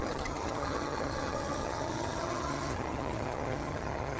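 Talaria Sting electric dirt bike ridden fast over a gravel road: a steady rumble of tyres and wind, with a faint whine from the electric drive rising slightly in pitch over the first few seconds.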